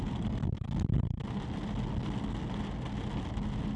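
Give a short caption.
Steady engine and tyre noise inside a moving car's cabin, driving on a rain-wet road: an even low drone.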